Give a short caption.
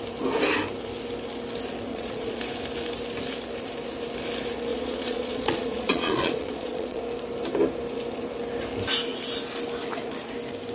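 Egg fried rice sizzling on a hot dosa tawa as it is stir-fried, tossed and scraped with a steel spatula and a wooden spatula. Frequent short scrapes and clicks of the spatulas against the pan sound over the hiss of frying, with a steady low hum underneath.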